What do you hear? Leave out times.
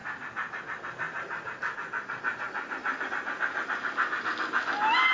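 Steam locomotive sound from a LokSound 5 micro DCC decoder in a model USA tank engine, played through its small speaker: a steady rhythmic exhaust beat.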